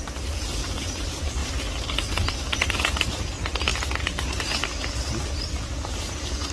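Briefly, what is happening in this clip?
Outdoor tree-canopy ambience: a low wind rumble on the microphone, rustling, and many faint short high chirps.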